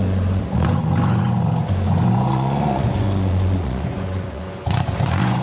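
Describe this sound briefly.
Off-road 4x4's engine revving hard as it climbs a dirt slope.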